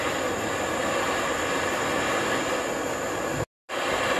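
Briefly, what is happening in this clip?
Handheld butane gas torch on a spray-type canister burning with a steady hiss as its flame heats a motorcycle frame tube so that it can be bent.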